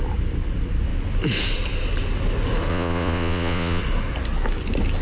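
Outdoor ambience: a steady low rumble on the camera's microphone, with insects trilling faintly throughout. A brief falling sound about a second in.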